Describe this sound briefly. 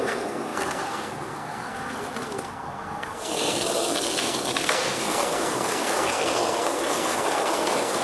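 Skateboard wheels rolling over concrete pavement, a steady rumble broken by sharp clacks of the board. The sound changes abruptly several times as one clip cuts to the next.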